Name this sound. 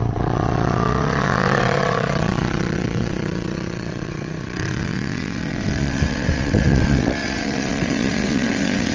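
UTV engine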